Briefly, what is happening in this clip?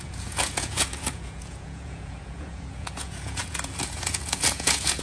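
Plastic spice packet crinkling as it is handled.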